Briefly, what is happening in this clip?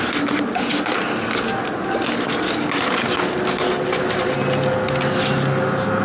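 A sheet of A4 paper being folded in half and creased by hand on a table: light rustling and scattered small taps.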